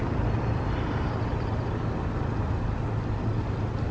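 A car's engine idling with a steady low hum, heard from inside the car.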